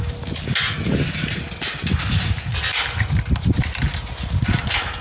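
Wind buffeting the microphone in a low, uneven rumble, with a handful of sharp clicks and rattles as a steel tube farm gate and its latch are handled.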